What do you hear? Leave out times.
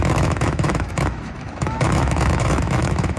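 Fireworks display in a dense barrage: shell bursts and crackle follow one another almost without a break, with only brief lulls.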